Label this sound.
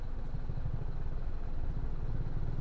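truck engine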